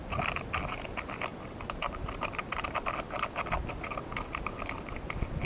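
A small hand tool scraping and poking inside a hole in the rock, clearing out grit and debris: a quick, irregular run of little scratches and clicks.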